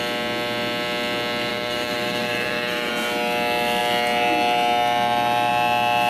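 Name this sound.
hair clippers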